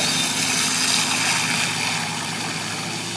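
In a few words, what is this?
model boat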